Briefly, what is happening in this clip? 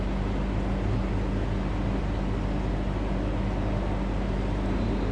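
Steady low background hum with an even hiss underneath; nothing else stands out.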